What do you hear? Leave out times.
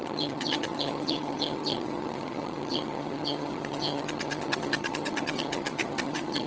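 A small brush scratching through strands of soft yarn in quick, repeated strokes, teasing the plies apart into fluffy fur.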